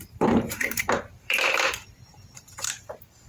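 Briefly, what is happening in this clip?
Handling noises: plastic crinkling and rustling in a few short irregular bursts, with light clicks later on, as a plastic oil funnel is worked into the fill hole.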